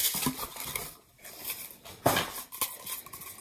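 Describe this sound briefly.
Hands handling paper and items in a cardboard subscription box: rustling and light knocks.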